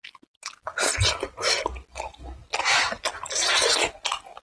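A person chewing a mouthful of rice and smoked pork, in uneven bursts with short pauses between them.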